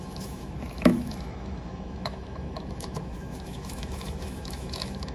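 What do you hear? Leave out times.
Small metallic clicks and scrapes of a 5 mm hex key turning bolts into a metal printhead mounting bracket.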